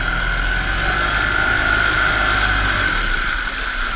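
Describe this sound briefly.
Tohatsu outboard motor running with the boat under way.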